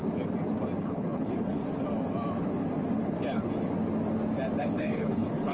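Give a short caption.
Steady road and engine noise inside a moving car's cabin, with faint speech beneath it.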